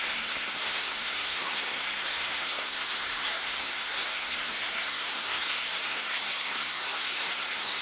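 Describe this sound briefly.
A steady, even hiss of outdoor water-like noise.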